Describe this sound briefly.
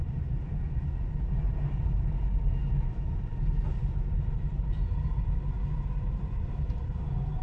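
Dubai Metro train running between stations, heard inside the carriage as a steady low rumble with a faint steady whine above it.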